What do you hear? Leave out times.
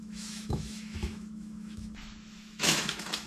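A kitchen knife taps and clicks on a wooden cutting board as a tomato is sliced, in separate strokes.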